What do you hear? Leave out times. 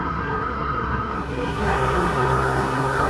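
Mercury 85 hp outboard motor running steadily under way.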